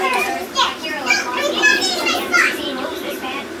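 A young child's voice, talking and babbling in short bursts.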